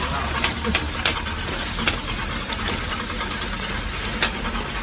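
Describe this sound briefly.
Chain-type tongue depressor quality control machine running.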